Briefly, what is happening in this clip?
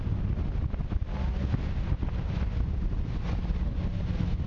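Wind buffeting the microphone over a motorboat running at cruising speed: a low engine drone and water rushing and splashing past the hull.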